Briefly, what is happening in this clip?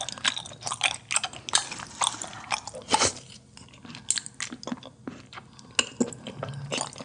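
Close-up mouth sounds of a person eating malatang (spicy mala soup): wet chewing of chewy pieces, with frequent sharp clicks and smacks throughout.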